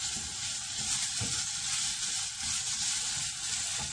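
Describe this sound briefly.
Diced onion, celery, anchovies and garlic frying in oil in a small saucepan: a steady sizzle, with a utensil stirring and scraping in the pan.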